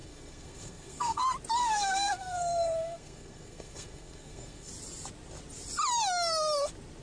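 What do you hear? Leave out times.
Cavalier King Charles Spaniel whining in distress: three long, high whines, each sliding down in pitch.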